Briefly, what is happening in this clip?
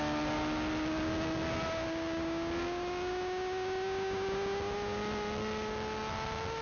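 Racing motorcycle's engine at high revs, heard on board with wind rushing past; its pitch climbs slowly and steadily without a gear change as the bike accelerates.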